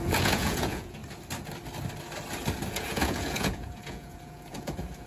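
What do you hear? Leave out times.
Rear-loader garbage truck's compactor crushing a wooden cabinet in the hopper.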